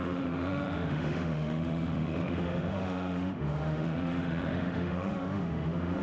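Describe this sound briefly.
Several motocross motorcycles running and revving as they ride through a corner, their engine notes overlapping.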